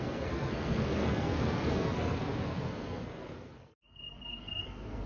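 An even rush of noise that swells and fades over about four seconds. Then, inside a Skytrain car standing at a platform with its doors open, a low rumble with three short, high beeps.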